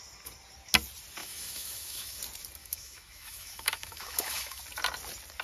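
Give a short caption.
Water splashing in a run of short bursts.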